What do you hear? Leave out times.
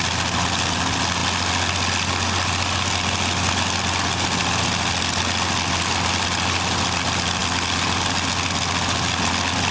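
Continental IV-1430 inverted V-12 aircraft engine running through short open exhaust stacks.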